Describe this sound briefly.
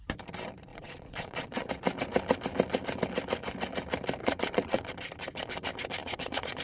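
Ratchet wrench clicking rapidly and evenly as a nut is run down onto a square washer on a bolt through a timber beam.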